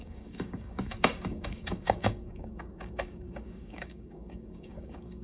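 Cat eating dry kibble from a plastic bowl: irregular crunching and clicking of the kibble, with a few sharper clicks between about one and two and a half seconds in.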